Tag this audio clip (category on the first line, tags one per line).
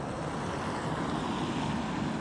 Soundscapes > Urban
car
city
driving
tyres